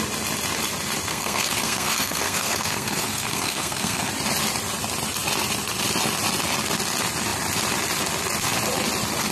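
Wild boar fat crackling and spitting as it drips into a gas stove burner's flame while the hide is singed, over a steady hiss, with a fine rain-like patter of small pops.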